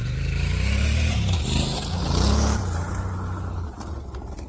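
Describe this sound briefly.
Off-road vehicle engine revving up and easing off again and again while driving over a dirt track.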